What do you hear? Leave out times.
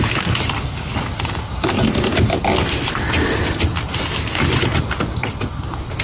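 Hands working plastic wiring connectors and corrugated wire loom.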